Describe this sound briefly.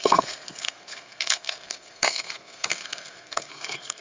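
Small axe chopping and splitting thin sticks of wood for kindling: irregular sharp wooden knocks and cracks, some coming in quick crackling runs as the wood splits and splinters.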